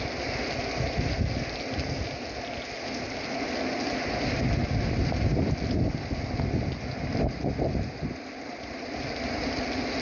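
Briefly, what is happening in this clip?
Heavy hurricane rain pouring down steadily, with irregular louder low rumbles coming and going.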